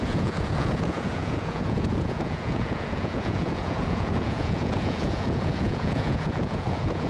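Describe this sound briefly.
Wind buffeting the microphone of a car pacing a train at speed, over a steady low rumble.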